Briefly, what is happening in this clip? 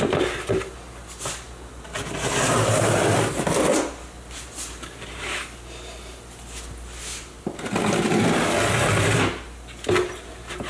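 Small plastic notched trowel scraping through tile mastic on a wall, combing off the excess adhesive.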